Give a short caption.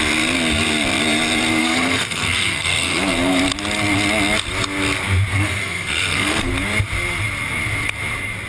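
Motocross bike engine pulling away from the starting gate.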